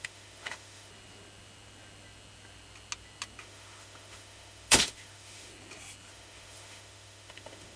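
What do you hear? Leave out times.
Scattered clicks, taps and knocks of a Makita hammer drill's housing and small metal parts being handled during disassembly.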